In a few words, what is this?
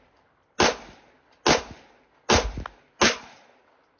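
pistol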